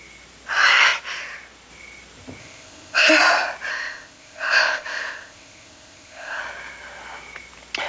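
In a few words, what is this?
gasping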